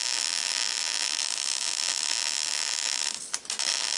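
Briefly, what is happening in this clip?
Electric arc welding on a steel snow pusher blade.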